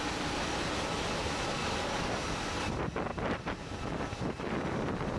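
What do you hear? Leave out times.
Steady rushing noise of airport ground equipment and the parked airliner's running systems.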